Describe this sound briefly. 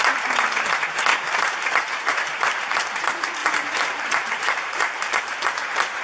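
Opera audience applauding at length.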